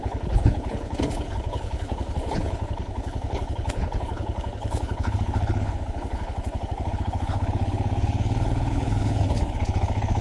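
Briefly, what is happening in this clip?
Royal Enfield Himalayan 411's single-cylinder engine running steadily as the motorcycle rolls down a rough dirt trail, with a few sharp knocks and rattles from the bike over the bumps.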